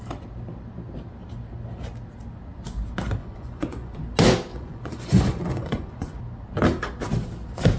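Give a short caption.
Scattered clicks and knocks of hard plastic as the hitch fascia cover panel is worked by hand into the cut-out in the plastic rear bumper cover.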